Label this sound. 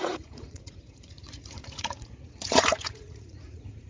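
water splashing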